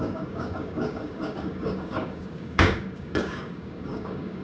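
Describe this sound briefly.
Fabric shears cutting along white cloth on a wooden table, a run of repeated rasping snips of the blades.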